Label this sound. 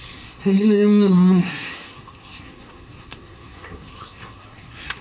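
man humming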